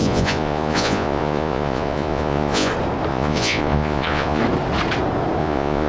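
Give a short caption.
Scattered light taps, clicks and knocks from marking out and handling OSB board with a pencil and tape measure, over a steady background hiss.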